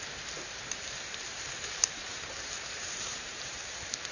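Pork sizzling on a grill over the fire, a steady hiss with a few sharp pops, the loudest about one and a half seconds in.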